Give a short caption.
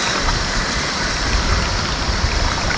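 Steady wash of river water and light wind around a kayak.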